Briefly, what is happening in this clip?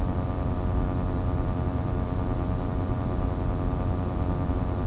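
Steady street noise: the even hum of an idling vehicle engine over a constant hiss.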